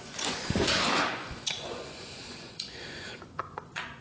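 Tape measure and felt marker being handled against a sheet-metal rocker panel: a scraping stroke about a second in, then scattered light clicks and taps of the tape and marker on the metal.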